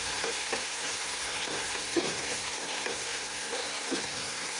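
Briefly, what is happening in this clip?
Chopped tomatoes, shallots and garlic sizzling in hot oil in a stainless-steel kadai, stirred with a steel ladle that scrapes and clicks lightly against the pan.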